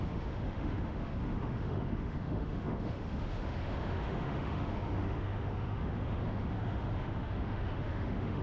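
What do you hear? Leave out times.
Steady wind rumble on the microphone of a moving bike, mixed with road noise while riding along a road.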